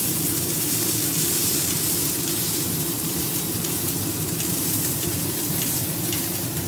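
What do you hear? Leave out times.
Beef steaks sizzling on a teppanyaki iron griddle.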